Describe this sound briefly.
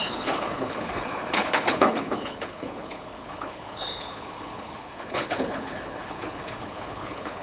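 Slow-moving railway work train of material-handling wagons rolling past.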